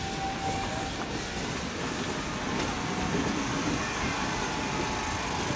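Narrow-gauge steam locomotive 83-180, a 1946 Đuro Đaković build, passing slowly with its train: a steady, loud mix of running-gear clatter, wheels on the rails and escaping steam.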